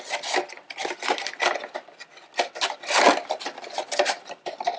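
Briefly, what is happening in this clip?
White paperboard watch box, shipped folded flat, being unfolded and its flaps tucked into shape by hand: a run of irregular card rustles, scrapes and clicks.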